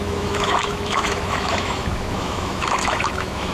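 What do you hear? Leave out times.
Hooked perch splashing at the water surface while being reeled in: several short splashes in two clusters.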